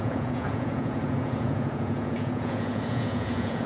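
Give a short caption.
Engine-driven concrete mixer with hoist running steadily while concrete is mixed and lifted for a roof slab, with a few sharp knocks.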